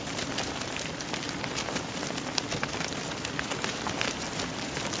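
Hooves of a large flock of sheep and goats walking over dry, stony ground: a steady mass of small clicks and scuffs with no clear bleats.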